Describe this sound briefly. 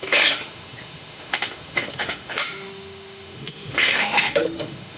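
Steel quick hitch being handled: scattered metal clinks and clanks, a few sharp knocks with a short metallic ring, spread irregularly through the stretch.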